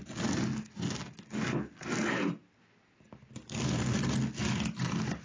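Serrated bread knife sawing back and forth through the crust of a freshly baked loaf: a rhythmic rasping crunch, about two strokes a second, with a short pause about halfway.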